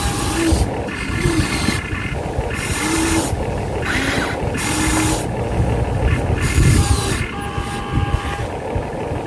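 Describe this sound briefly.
Small electric gear motors of a Huina 1593 radio-controlled excavator whining in short bursts as the boom and bucket move.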